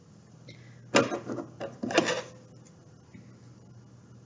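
Two sharp clatters about a second apart, with a few small ticks between them: craft materials and tools being handled on a tabletop.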